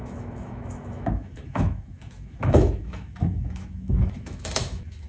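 A run of about six dull knocks and thumps, the loudest near the middle, over a low steady hum.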